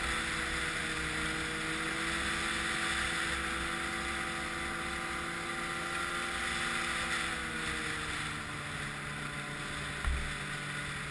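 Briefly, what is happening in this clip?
Snowmobile engine running under way over a steady hiss.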